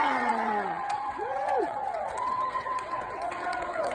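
Several spectators cheering and whooping, their long rising-and-falling calls overlapping, with a few faint claps. The calls thin out toward the end.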